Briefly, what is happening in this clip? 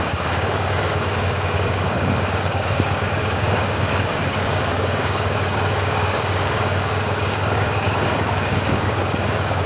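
ATV engine running steadily under way, pulling at an even pace.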